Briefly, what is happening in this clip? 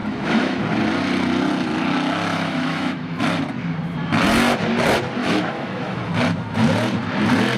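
Monster truck engine revving hard and repeatedly, its pitch rising and falling again and again as the truck drives through its freestyle run.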